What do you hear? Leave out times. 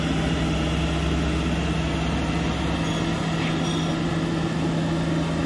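Large diesel mining machinery running.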